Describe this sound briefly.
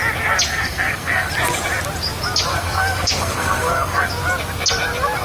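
A large mixed flock of flying ducks and geese calling at dusk, a dense constant chorus of many overlapping distant calls.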